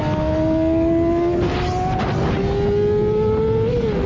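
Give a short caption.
Sport motorcycle engine heard onboard at a track. It accelerates hard up through the gears.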